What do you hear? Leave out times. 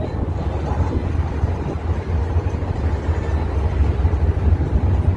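Steady low rumble of a tourist road train in motion, heard on board one of its open carriages: the drone of the towing vehicle's engine mixed with road and carriage noise.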